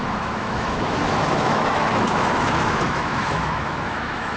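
A vehicle passing by, its road noise swelling to a peak about two seconds in and then fading.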